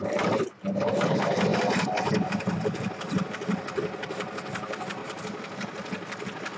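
Electric domestic sewing machine zigzag-stitching through a paper bookmark, its needle running in a fast, even rhythm. It starts up, stops briefly after about half a second, then runs on steadily.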